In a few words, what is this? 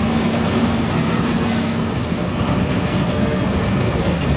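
bus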